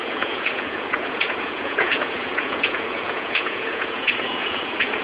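Skipping rope ticking against a concrete floor as it turns, a short sharp click about every three-quarters of a second, now and then doubled.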